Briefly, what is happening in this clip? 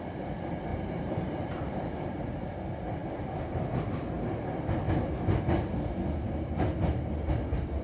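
Hankyu commuter train running, heard from inside the passenger car: a steady rumble of wheels on rail.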